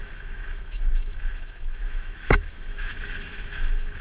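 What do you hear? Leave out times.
Helmet-camera sound of a mountain bike ridden fast down a dirt trail: wind buffeting the microphone and tyres rolling over dirt, with a steady high whine through the ride.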